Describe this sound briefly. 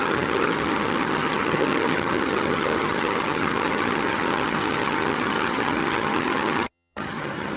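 Shallow river riffle: water rushing steadily over and between rocks.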